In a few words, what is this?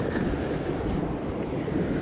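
wind and surf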